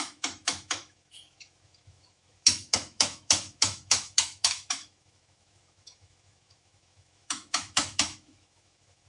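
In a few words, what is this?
hammer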